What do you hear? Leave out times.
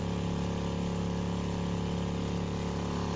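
Sail F 2.5 four-stroke outboard motor, a clone of the Yamaha F2.5, running steadily at speed and pushing a small inflatable boat, over a steady hiss of water.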